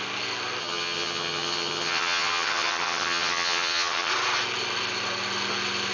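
Bench grinder with a buffing wheel running with a steady motor hum. From about two seconds in until near five seconds, a metal trailer window brow is pressed against the spinning wheel for polishing, adding a louder rough rushing sound.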